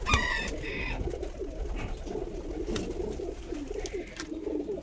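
Domestic pigeons cooing, a continuous low warbling coo, with a couple of brief higher calls near the start.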